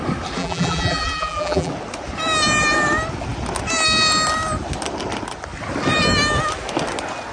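Cats meowing: four drawn-out, high-pitched meows, roughly one every second and a half.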